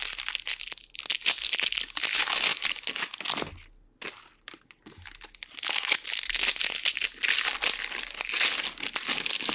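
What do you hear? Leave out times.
Foil wrappers of Bowman Draft jumbo baseball card packs being torn open and crinkled by hand: a dense, near-continuous crackle with a few short breaks between packs.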